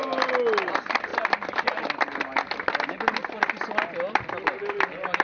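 A small group of people clapping their hands steadily, with a few voices calling out over it, most clearly near the start.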